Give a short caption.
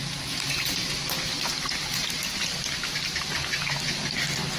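Baby macaque eating a longan: many small wet chewing and lip-smacking clicks, scattered and irregular, over a faint steady low hum.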